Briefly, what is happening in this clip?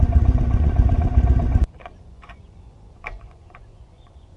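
Fuel-injected 2010 Triumph Bonneville parallel twin being bump-started.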